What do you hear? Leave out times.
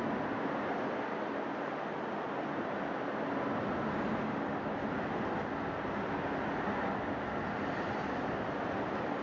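Steady distant roar of airliner jet engines at taxi power, with no rise or fall.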